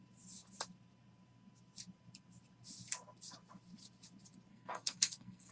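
Trading cards in plastic sleeves and top loaders being handled and sorted: faint rustling and a scatter of short plastic clicks and swishes, a few sharper ones about five seconds in.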